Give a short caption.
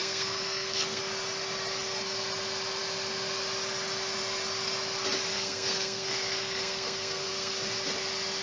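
Vacuum cleaner running steadily, its hose nozzle sucking dust out of the inside of a desktop PC case.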